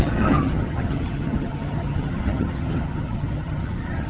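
Diesel engine of a Hyundai 290 crawler excavator running under load with a steady low rumble as the machine drives up the trailer ramps.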